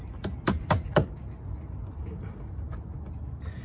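Four quick, sharp metal taps about a quarter second apart, a tool tapping a bent battery terminal bolt to force it into the terminal clamp, then a faint rustle of handling near the end.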